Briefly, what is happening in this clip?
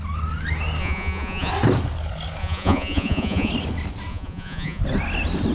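Brushless electric RC truck being driven hard over dirt: the motor's whine climbs and drops again and again with the throttle.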